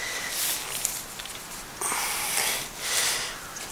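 Fabric of a Granite Gear Lutsen 55 backpack's roll-top closure rustling and swishing in a few swells as it is rolled down tight by hand.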